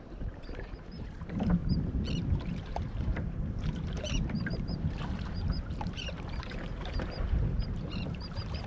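Water sloshing against a plastic fishing kayak's hull, with seabirds overhead giving many short, high chirping calls.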